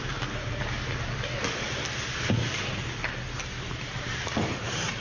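Ice hockey game sound in a rink: a steady low hum under spectator chatter and skates on the ice, with several sharp knocks from sticks and puck, the loudest about two seconds in.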